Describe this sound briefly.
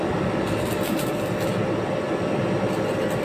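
Electric arc welding or cutting on rusted steel pipe: a steady, dense crackle over a steady low machine hum.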